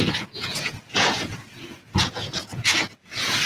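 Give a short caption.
Hands handling and repositioning two shoulder bags.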